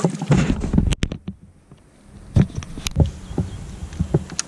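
Scattered knocks and low thumps from a fishing kayak, with a few sharp clicks, and a near-quiet stretch about one and a half to two and a half seconds in.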